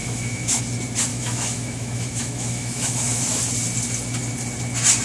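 Steady low room hum with a sharp click at the start and a few faint knocks and clicks after it.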